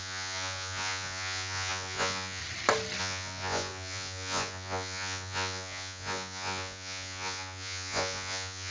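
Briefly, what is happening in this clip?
Fish and mashed boiled potato mixture sizzling in oil in a metal kadai while a metal spatula stirs it. The spatula scrapes and knocks against the pan many times.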